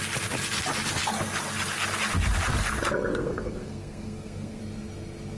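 Toothbrush scrubbing teeth: a fast, scratchy brushing noise with a dull thump about two seconds in. It cuts off about three seconds in, leaving faint room tone.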